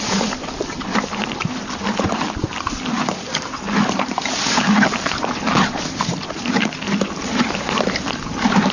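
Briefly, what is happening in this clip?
A horse tearing at and chewing hay, a dense crackling rustle with a pulsing munch underneath.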